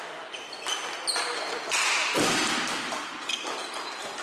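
Ball hockey play echoing in a large hall: sticks and the ball knocking sharply on the floor several times, with players calling out.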